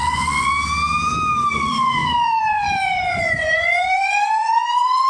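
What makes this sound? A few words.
siren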